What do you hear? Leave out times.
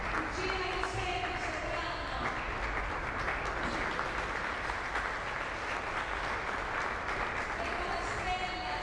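An audience applauding steadily and loudly in a hall.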